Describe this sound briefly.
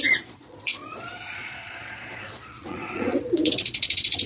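Caged ringneck (Barbary) doves cooing.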